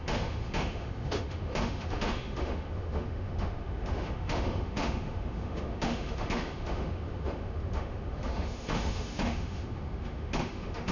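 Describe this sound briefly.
Passenger train coaches rolling slowly past over a steady low rumble.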